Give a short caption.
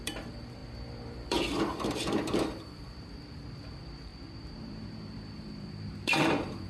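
A rice stir-fry sizzling in a wok while a metal spatula stirs and scrapes against the pan, with many sharp clicks.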